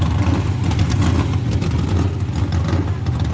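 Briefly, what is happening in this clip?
A vehicle engine running steadily and loudly, with a constant low drone and a noisy haze over it, and voices faintly in the background.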